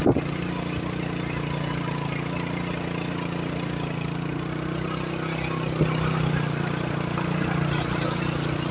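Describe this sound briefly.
Motorcycle engine being ridden along a rough dirt track.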